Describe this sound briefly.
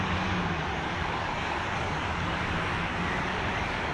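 Steady roar of road traffic.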